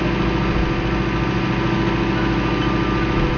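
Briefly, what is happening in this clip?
Diesel engine of a John Deere 4066R compact tractor running steadily as it drives with a propane tank on its front loader.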